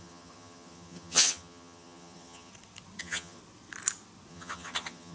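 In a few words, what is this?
plastic handling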